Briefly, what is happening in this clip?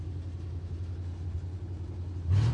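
The 1962 Ford C750 cabover's 332 Y-block V8 pulling the truck along in first gear, heard from inside the cab: a steady low drone that rises briefly several times as the throttle is pressed. A handful of short sharp knocks ring out over the engine.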